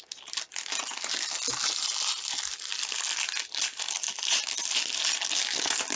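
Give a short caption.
Foil wrappers of Topps Chrome soccer card packs being crinkled and torn open by hand, in repeated bursts of crackling with brief pauses.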